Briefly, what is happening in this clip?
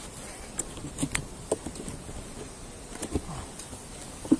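Wooden beehive frames and boxes being handled, giving scattered, irregular light knocks and clicks.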